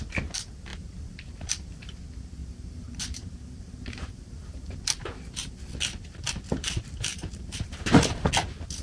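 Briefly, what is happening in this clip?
Bare bottom end of a 2007 Honda CBR1000 inline-four, head removed, turned over slowly by hand with a wrench on the crank: irregular clicks and clunks of the wrench, cam chain and pistons.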